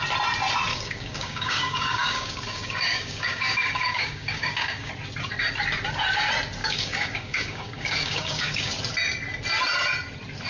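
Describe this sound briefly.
Washing up by hand at the sink: bowls, dishes and utensils clinking and clattering against each other, a busy clattery run of knocks with short ringing tones.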